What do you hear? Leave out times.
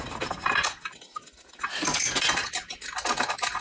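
Scattered light clicks and taps of a metal engine side cover being fitted against the crankcase and its bolts put in by hand.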